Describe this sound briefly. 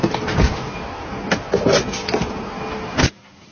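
Portable electric clothes dryer starting up: four quick beeps from its control panel.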